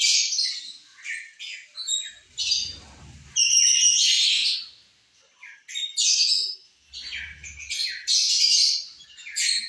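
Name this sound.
lovebird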